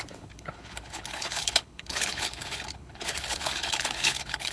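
Paper food wrapper crinkling and rustling as it is handled and unfolded, in irregular bursts with two short pauses.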